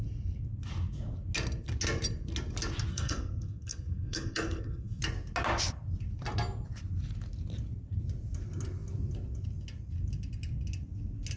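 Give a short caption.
Metal clicks and clinks from a loom's temple, the pinned metal cloth-edge holder, being handled and worked on by hand. The clinks come irregularly.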